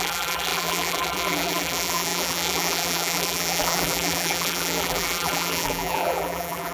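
Flux-cored arc welding: the wire-fed arc sizzling steadily without a break. About five and a half seconds in, the sizzle thins and a short falling whine is heard.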